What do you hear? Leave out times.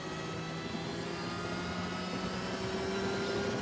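Sports motorcycle engine pulling hard at very high speed, its note rising slowly as the bike accelerates from about 70 to about 150 mph, under a heavy rush of wind noise.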